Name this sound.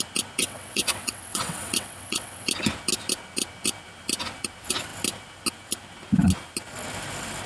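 mouse click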